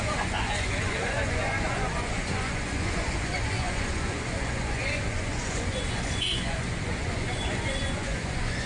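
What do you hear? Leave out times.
A heavy vehicle's engine running steadily, with a crowd talking all around.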